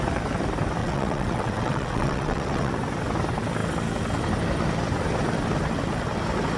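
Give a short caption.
Rescue helicopter hovering, its rotor and turbine engine making a loud, steady noise, heard from the open cabin door.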